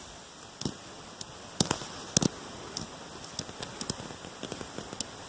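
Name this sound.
footsteps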